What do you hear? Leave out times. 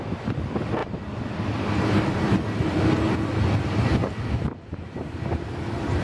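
Airbus A321-200 jet engines at takeoff thrust as the airliner climbs out: a loud, steady, broad rumble with wind buffeting the microphone.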